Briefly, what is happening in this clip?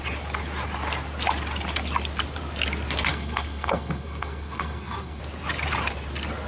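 Water sloshing and splashing against a small wooden boat's hull as it moves along the river, with scattered sharp knocks and clicks.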